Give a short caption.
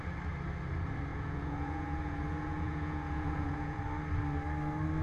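Snowmobile engine running at trail speed.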